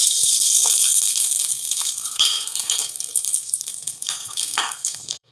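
Ghee sizzling as it melts in a hot aluminium pot, the hiss dying down over the first few seconds. A metal spoon clinks and scrapes against the pot several times.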